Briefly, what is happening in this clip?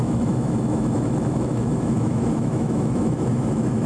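Cabin noise of a Boeing 737-200's Pratt & Whitney JT8D turbofan engines during the climb after takeoff: a loud, steady low roar with a steady hum underneath.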